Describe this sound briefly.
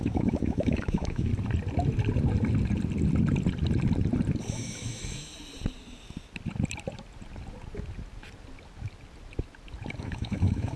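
Scuba regulator breathing heard underwater.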